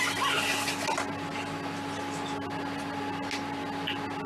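Rustling and scraping of parts being handled on a workbench for about the first second, then a few sharp single clicks, over a faint steady hum.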